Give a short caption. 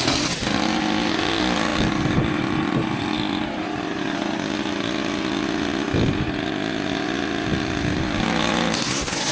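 Small engine of a gas-powered yard tool running steadily under load.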